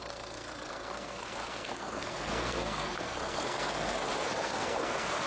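Ford Tourneo Connect's front tyre driving through shallow water on a dirt track, the water splashing and spraying off the wheel, getting louder from about two seconds in. A brief low engine rumble comes in about halfway through.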